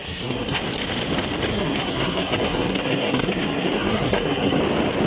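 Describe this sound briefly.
Skis hissing and scraping as they slide over the snow during a run, mixed with wind noise on the microphone.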